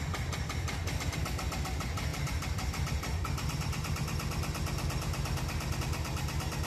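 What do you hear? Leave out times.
Yanmar mini excavator's diesel engine working under load, with a fast, even rattle, while its hydraulic crusher attachment works at broken concrete.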